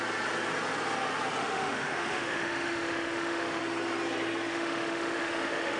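Engine of a John Deere machine running steadily, heard from inside its cab, with a steady humming tone over a constant engine noise.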